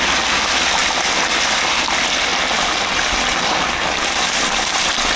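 Chicken pieces frying in a hot pan: a steady sizzle with small crackles and pops.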